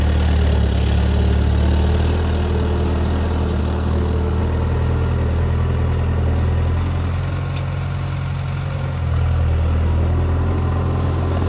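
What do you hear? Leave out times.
Heavy diesel engine of earthmoving machinery running steadily at low revs, with a low, even note.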